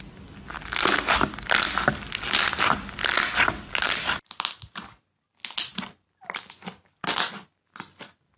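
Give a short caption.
Hands squeezing, poking and kneading slime, making quick sticky pops, crackles and squelches. These come in dense runs.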